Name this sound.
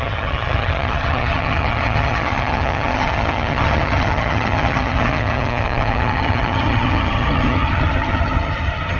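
truck engine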